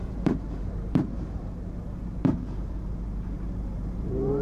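Aerial firework shells bursting at a distance: three sharp cracks within the first two and a half seconds, unevenly spaced. Near the end a drawn-out, wavering voice-like tone begins.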